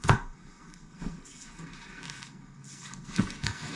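Pokémon trading cards handled and flipped through in the hand: soft sliding of card against card with a few light taps and knocks, a cluster of them near the end.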